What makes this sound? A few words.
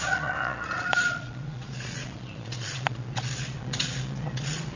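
vegetable peeler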